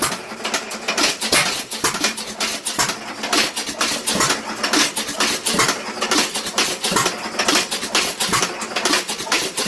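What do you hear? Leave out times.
Associated 1.75 hp air-cooled hit-and-miss engine running: a rapid, continuous clatter of clicks.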